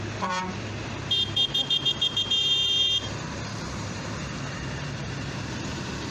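Passing tractors' diesel engines running steadily. About half a second in there is a brief rising note, then a high-pitched horn gives about seven quick toots followed by one longer held blast.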